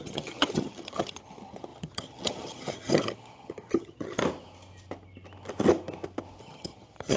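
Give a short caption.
Cardboard box and plastic packing bags rustling and crackling as e-bike handlebars are unpacked, with scattered knocks and taps as the bars are handled.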